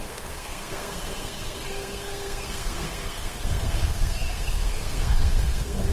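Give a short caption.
Insects buzzing over a summer field in a steady drone, with faint high chirps.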